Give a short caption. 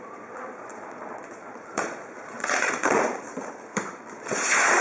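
Cardboard shipping box being opened: packing tape slit with a utility knife and the cardboard flaps pulled apart.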